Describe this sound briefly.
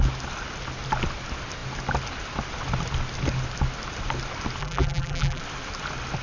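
Seawater sloshing and splashing around a camera riding at the surface among open-water swimmers, with sharp slaps of water against the housing.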